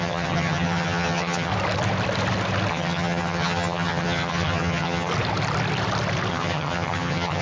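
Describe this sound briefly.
Small decorative fountain jets splashing into a shallow tiled water channel.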